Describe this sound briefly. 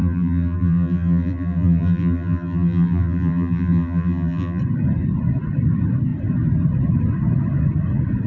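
Steady road noise heard from inside a moving car: a low, even drone of tyres on the road and engine.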